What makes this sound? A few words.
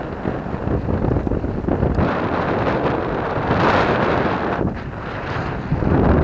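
wind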